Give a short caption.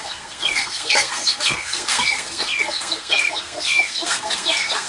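Chickens calling.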